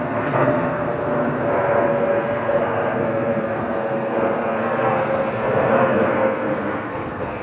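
Steady distant vehicle drone whose tone slowly falls in pitch, over an even rushing background, with faint bird chirps.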